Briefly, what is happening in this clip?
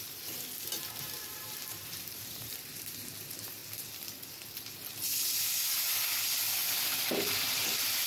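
Metal spatula scraping and clinking against an aluminium wok, stirring a frying onion-and-spice paste that sizzles underneath.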